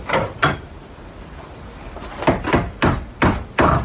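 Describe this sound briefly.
Hammer blows on a glued melamine-faced board test piece clamped in a bench vise, driving the glue joint apart in shear.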